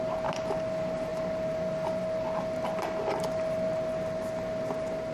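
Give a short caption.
A steady hum holding one pitch.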